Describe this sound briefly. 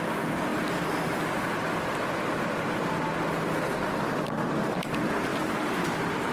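Steady background noise, a low rumble and hiss like distant road traffic.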